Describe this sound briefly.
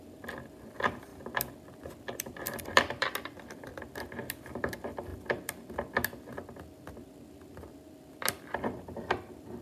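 Small metal magnetic balls clicking and clattering against each other as they are pulled off a clump and snapped into a chain.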